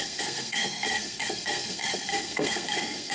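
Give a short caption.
A hypocycloidal steam engine and a Vulcan beam engine, both models, running together on steam: a rapid, even patter of exhaust beats and working parts over a steady hiss.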